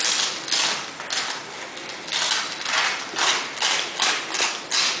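Large German Shepherd panting: a steady run of quick breaths, about three a second, more uneven at first.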